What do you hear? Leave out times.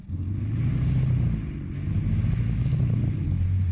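Wind buffeting the microphone of a camera carried on a flying stunt kite.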